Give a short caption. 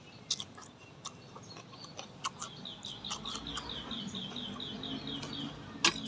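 Close mouth sounds of a man chewing spicy papaya salad, with scattered small clicks and smacks.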